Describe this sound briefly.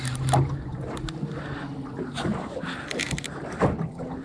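Irregular clicks and knocks of rod, reel and gear being handled in a small fishing boat while a fish is being fought, over a low hum that comes and goes.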